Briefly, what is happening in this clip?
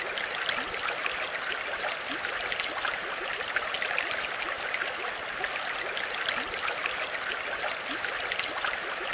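Steady trickling water, an even wash flecked with many small droplet sounds.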